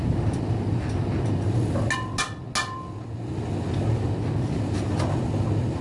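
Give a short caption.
A small engine runs steadily with a low drone.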